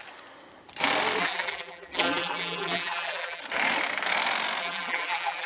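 Electric fillet knife running, its motor buzzing as the blades saw through a crappie, switched on and off in several bursts of a second or two with short breaks between.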